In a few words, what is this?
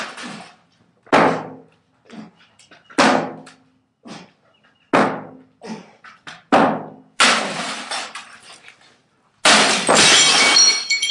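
hammer blows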